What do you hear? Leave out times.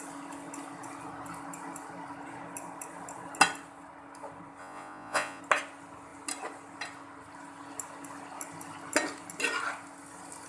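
A spatula stirring and scraping sliced oyster mushrooms in a non-stick frying pan, with irregular taps and knocks against the pan.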